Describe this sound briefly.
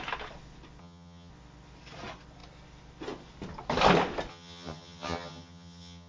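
Irregular knocks, bumps and short scrapes of objects being handled and set down on a wooden workbench, with a low steady hum underneath.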